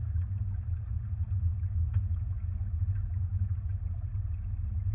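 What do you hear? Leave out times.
Motorboat running under way, a steady low rumble of its engine and hull through the water.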